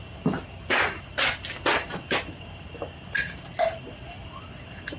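Metal engine parts, a pneumatic engine cylinder and its piston, being handled on a workbench: a run of knocks and clunks, then two sharp metallic clinks with a brief ring past the middle.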